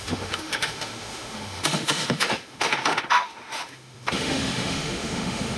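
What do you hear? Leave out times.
Hand and power tools working on a crashed car's body.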